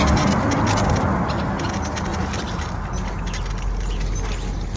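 Several cats crunching dry kibble from plastic trays: a rapid, irregular patter of small crunching clicks, over a background rush that fades during the first couple of seconds.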